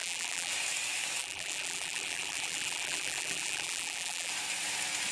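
Stir-fry of baby corn, carrots and beef meatballs sizzling steadily in a frying pan, with a light crackle, just after the sauces have been poured in.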